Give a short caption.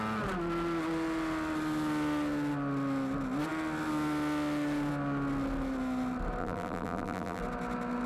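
Kawasaki ZX-6R 636 inline-four sportbike engine at high revs on track, heard onboard with wind rush. The pitch holds high, drops sharply a few times as the rider changes down for corners, and climbs slowly again as he drives out.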